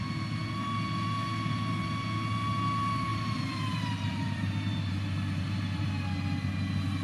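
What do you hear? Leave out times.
Motor grader working.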